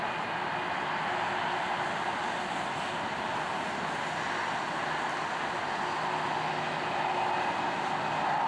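Airbus A340-300's four CFM56 turbofan engines at taxi idle: a steady jet hum and rush that grows a little louder near the end.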